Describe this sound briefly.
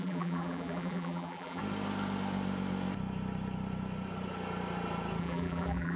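Jaguar F-Type S's supercharged 3.0-litre V6 heard at the exhaust while driving.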